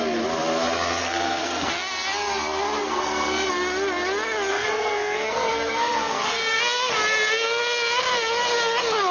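High-revving engines of small single-seat dirt-track racing buggies lapping the circuit, the pitch rising and falling as the drivers work the throttle through the bends, with several engines heard at once.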